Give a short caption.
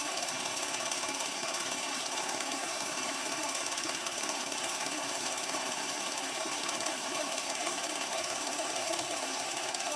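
Cine film projector running: a steady mechanical whir with a constant tone over it.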